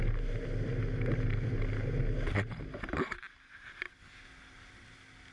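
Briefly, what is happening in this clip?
Outboard motorboat running at speed: a steady engine hum mixed with wind on the microphone and the hiss of spray off the hull.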